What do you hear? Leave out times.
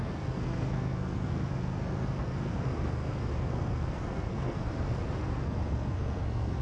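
Motorcycle engine running steadily at road speed, with wind rushing over the microphone.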